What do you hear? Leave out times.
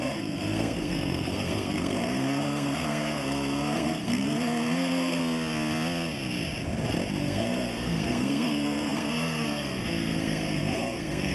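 Off-road vehicle engine revving up and down repeatedly as it is ridden over a sandy desert trail.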